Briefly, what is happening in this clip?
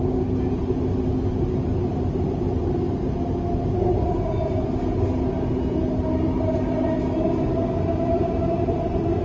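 Dubai Metro train running between stations, heard on board: a steady rumble of the wheels on the track, a steady hum and a whine that drifts in pitch.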